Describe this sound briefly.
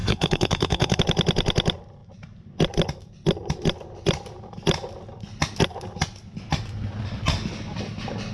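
Paintball markers firing: scattered single shots and quick strings of shots.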